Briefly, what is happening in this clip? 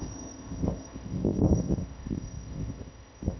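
Diesel dump truck engines working on a steep dirt haul road, a low rumble throughout.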